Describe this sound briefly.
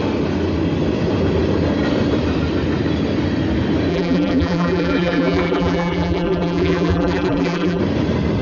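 Freight cars of a fast mixed train, tank cars and covered hoppers, rolling past: a steady rumble of steel wheels on rail with a clickety-clack over the rail joints.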